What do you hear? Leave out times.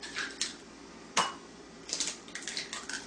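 Eggs being cracked into a glass bowl.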